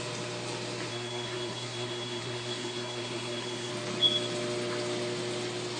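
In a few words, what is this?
aquarium pump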